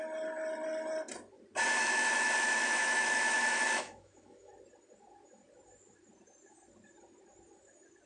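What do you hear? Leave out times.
Epson inkjet printer running its motors.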